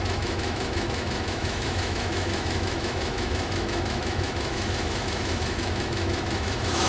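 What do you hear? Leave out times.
Massed match heads catching fire in a chain reaction.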